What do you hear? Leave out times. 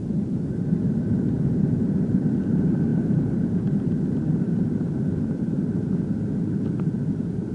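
Airbus A320 cabin noise on the landing roll.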